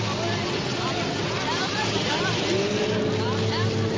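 Film soundtrack of a war scene: a vehicle engine runs steadily under scattered voices. A long held tone rises in about three-quarters of the way through.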